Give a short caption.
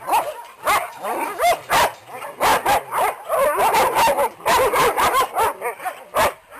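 A pack of German shepherd-type dogs barking and yelping, many loud barks overlapping in quick succession.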